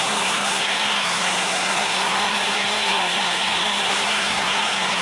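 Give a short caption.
Generator engine running at a steady speed with almost no electrical load on it, an even hum with a strong low tone and no change in pitch.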